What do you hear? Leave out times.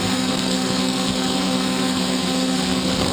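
Hexacopter's six electric motors and propellers whining steadily in flight.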